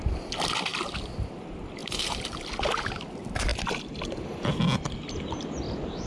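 Hooked smallmouth bass thrashing at the surface on the line, making about five separate splashes over a few seconds.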